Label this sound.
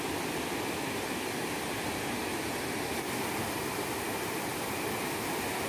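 river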